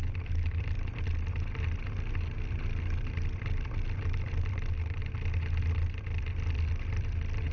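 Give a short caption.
Can-Am Outlander 1000 XT-P ATV's V-twin engine running steadily while riding.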